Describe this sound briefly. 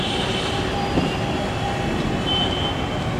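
Distant Boeing 777 jet engines at taxi power: a steady rushing noise with a thin high whine.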